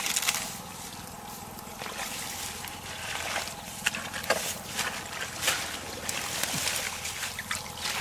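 Hands digging in wet mud among low plants: irregular wet squelches and rustling, with a few sharper clicks.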